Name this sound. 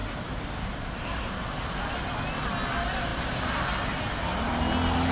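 car engine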